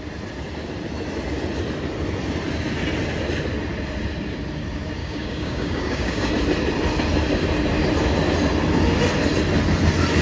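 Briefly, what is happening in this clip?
Freight train cars (covered hoppers, tank cars and boxcars) rolling past close by: a continuous rumble with the clickety-clack of steel wheels over the rail joints.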